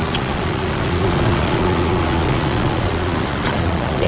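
Car engine running, heard from inside the cabin: a steady low hum that the driver calls loud, with a high hiss for about two seconds in the middle.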